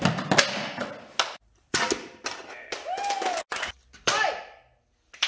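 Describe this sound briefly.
Karate training sounds: thuds and slaps of strikes and falls on pads and mats, mixed with bursts of children's voices and shouts.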